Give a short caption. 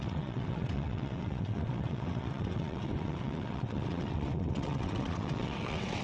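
Steady wind rush on the microphone mixed with the road and engine noise of a vehicle travelling along a paved road, without let-up.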